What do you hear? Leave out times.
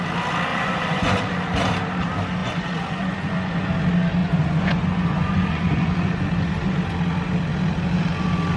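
John Deere compact tractor running a front-mounted snowblower: a steady engine drone that grows gradually louder.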